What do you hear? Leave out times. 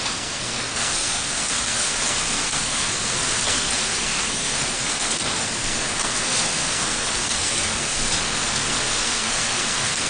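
Water spinach and garlic sizzling on a hot teppanyaki griddle.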